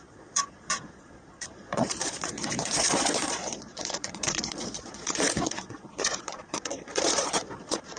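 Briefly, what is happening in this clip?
Small tapping and clicking of a screwdriver and metal parts as an LED chip is unscrewed and lifted out of a floodlight housing.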